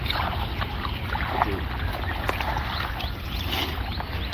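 Shallow water splashing and sloshing in short, irregular splashes over a steady low rumble.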